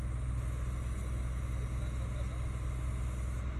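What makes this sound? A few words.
tractor engine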